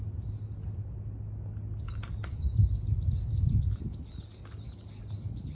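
Small birds chirping: a quick series of short, high chirps, about four a second and thickest in the second half, over a steady low hum.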